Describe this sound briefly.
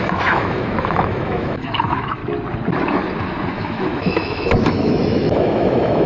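A metal spoon clinking and scraping in an aluminium camping pot.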